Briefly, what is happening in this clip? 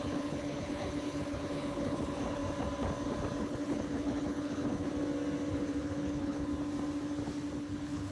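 Jet boat running steadily at speed, its engine a constant even drone, with water rushing past and wind on the microphone.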